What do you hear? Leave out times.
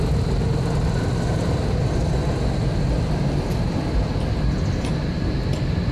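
Steady low rumble of outdoor background noise, with a faint high steady tone and a few faint ticks over it; no animal call stands out.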